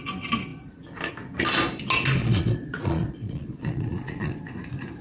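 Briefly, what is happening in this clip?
Copper pipes being handled on wooden boards: light clinks and knocks of metal on metal and wood.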